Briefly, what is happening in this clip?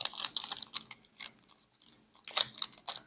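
Foil wrapper of a Pokémon Crown Zenith booster pack being torn open by hand.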